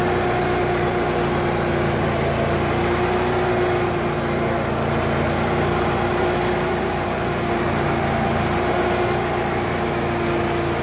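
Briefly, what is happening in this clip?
Kohler 27 hp V-twin gas engine of a Simplicity Legacy 4x4 garden tractor running steadily at an even speed.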